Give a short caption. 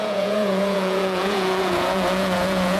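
Diesel pickup truck's engine at full throttle pulling a weight-transfer sled.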